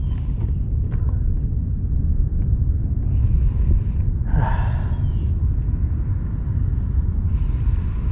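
Wind buffeting the microphone in a steady low rumble, with a short whoosh about halfway through.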